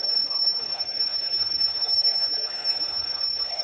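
Distant voices of players and spectators calling out around a football pitch, over a steady high-pitched whine.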